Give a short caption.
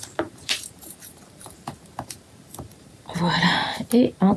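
Light clicks and taps of paper and a small hand tool being worked against a ruler on a cutting mat.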